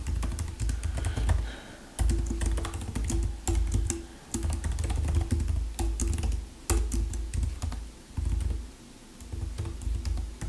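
Typing on a computer keyboard: bursts of rapid key clicks broken by short pauses.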